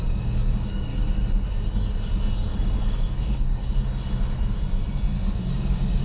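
Steady low road rumble heard inside a car's cabin while cruising on a freeway at about 110 km/h.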